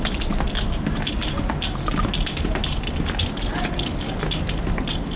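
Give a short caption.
Walking footsteps and camera handling noise.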